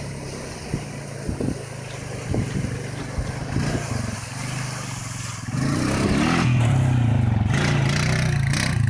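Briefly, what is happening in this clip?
Quad bike (ATV) engine running as it drives through shallow river water, with water splashing under the wheels.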